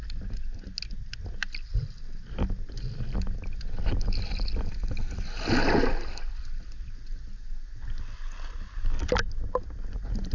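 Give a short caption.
Muffled water movement heard through an underwater camera housing on a speargun while the diver swims just below the surface: a steady low rumble and sloshing, with many scattered clicks and knocks.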